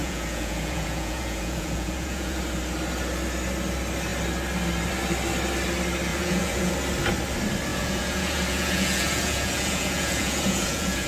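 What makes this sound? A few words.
vehicle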